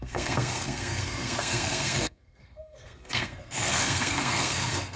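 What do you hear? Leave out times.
Hands handling a bare copper wire coil and a dry cell battery with magnets on a wooden tabletop.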